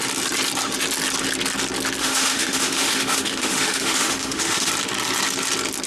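Plastic bag of udon noodles and ponzu being shaken vigorously by hand, giving a continuous crinkling rustle of plastic.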